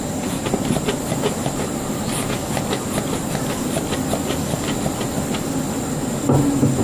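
Honeybees buzzing steadily over an open hive, with soft puffs from the bee smoker and many light clicks and taps. About six seconds in comes a sharp thump, then a smaller one, as the metal smoker is set down on the wooden table.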